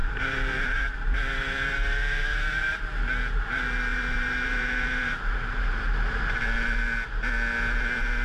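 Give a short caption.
KTM EXC 125 two-stroke single-cylinder enduro engine heard on board while riding.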